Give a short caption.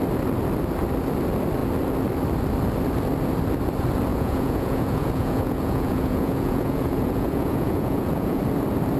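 HobbyZone Super Cub RC airplane in flight, recorded on board: its electric motor and propeller hold a steady droning tone that shifts slightly in pitch now and then, under heavy wind rush on the microphone.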